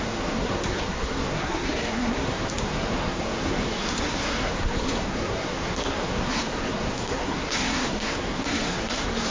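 Computer mouse clicking, a click every second or so, then a quicker run of clicks near the end, over a faint low steady hum.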